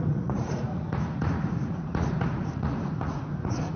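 Chalk writing on a chalkboard: a dozen or so short, irregular taps and scratches as letters are formed, with a brief high-pitched scrape of the chalk near the start and another near the end.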